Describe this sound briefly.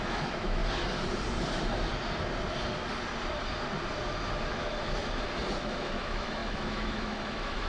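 Metro train running at speed, heard from inside the passenger car.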